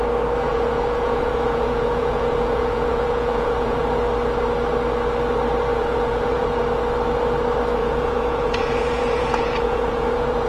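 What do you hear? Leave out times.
A steady hum with a constant mid-pitched tone over a faint hiss, unchanging throughout.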